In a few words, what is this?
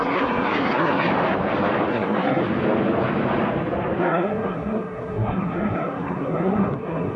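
fighter jet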